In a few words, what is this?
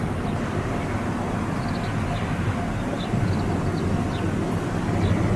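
ambient rumble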